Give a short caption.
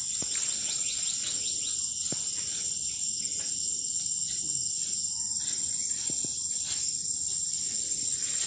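A steady, high-pitched insect chorus from the tropical rice field, with faint short trills over it now and then.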